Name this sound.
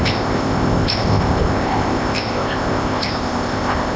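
woodpecker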